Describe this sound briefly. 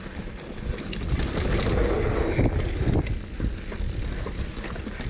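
A mountain bike rolling fast over a rough dirt and rock trail, with wind buffeting the microphone, tyres crunching, and frequent short knocks and rattles as the bike hits bumps.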